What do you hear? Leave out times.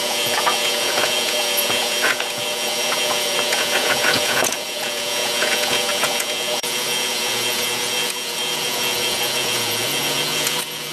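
Sped-up sound of hand-tool work on a steel electrical meter base: a dense, unbroken chatter of fine clicks and metallic rattles.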